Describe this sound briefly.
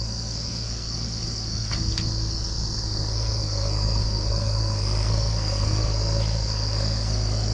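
Diesel engines running steadily: a tractor idling close by, with a backhoe loader working as it loads soil into the tractor's trolley.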